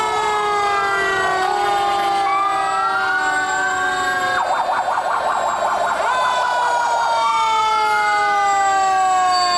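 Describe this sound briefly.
Several fire engine sirens sounding at once, overlapping.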